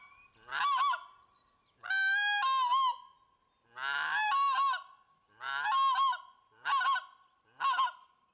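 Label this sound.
goose call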